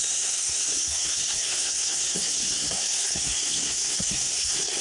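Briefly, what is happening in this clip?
Garden hose spraying a steady stream of water, a continuous hiss of spray and spatter.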